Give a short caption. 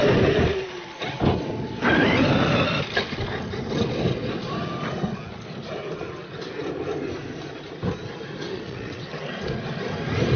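Traxxas X-Maxx electric RC monster truck driving hard on a dirt trail: its brushless motor whines, the pitch rising and falling with the throttle, over the noise of the tyres churning dirt and gravel.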